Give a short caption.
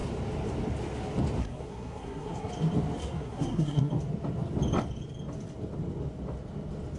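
Inside a Class 720 Aventra electric multiple unit running into a station: a steady rumble of wheels on the track, with a few sharp clacks over joints or points. A thin whine from the traction equipment falls slowly in pitch as the train slows.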